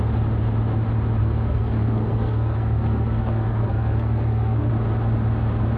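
Steady engine and road noise inside a car cruising on a highway: a low, even drone with a constant hum.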